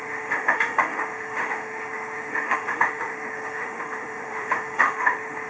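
Train wheels clicking over rail joints in uneven clusters of clicks every second or so, over a steady hum.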